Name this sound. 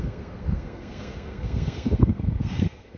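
wind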